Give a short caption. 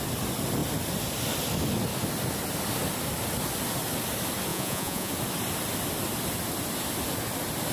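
Steady, loud rush of river whitewater pouring over the brink of a waterfall.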